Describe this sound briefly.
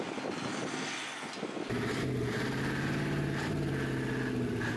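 Long-tail boat engines running at high revs, in three clips joined by hard cuts.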